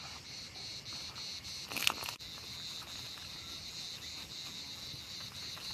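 Insects chirping in a steady, rapidly pulsing high-pitched rhythm, with one short sharp noise about one and a half seconds in.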